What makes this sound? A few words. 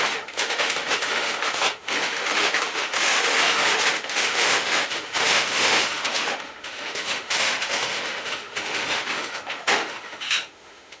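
plastic wrap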